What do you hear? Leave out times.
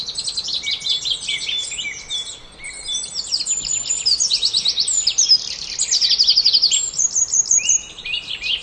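Several woodland songbirds singing at once, their phrases overlapping.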